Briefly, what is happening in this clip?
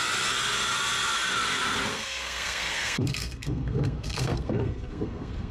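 An electric angle grinder and a belt sander running together on wood.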